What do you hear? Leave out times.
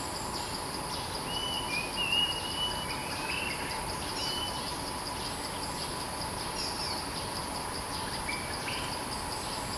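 Stripe-throated bulbuls calling.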